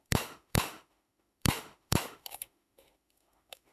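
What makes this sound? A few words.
revolver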